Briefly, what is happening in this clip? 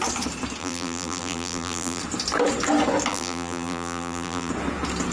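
A steel spoon stirring and lifting thick chana dal curry in a steel pot, with a few sharp clinks against the pot over a steady hiss.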